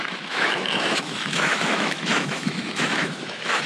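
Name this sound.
footsteps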